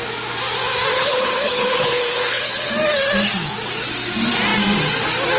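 Radio-controlled off-road cars racing on a dirt track, their motors whining up and down in pitch as they speed up and slow through the turns.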